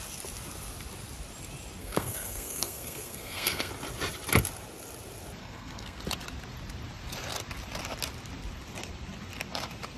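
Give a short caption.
Metal skewers clinking as they are handled over charcoal and laid onto a steel tray: scattered sharp clicks.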